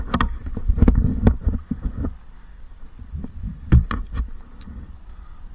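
Low rumble with irregular sharp knocks and clicks, the loudest knock about three and a half seconds in.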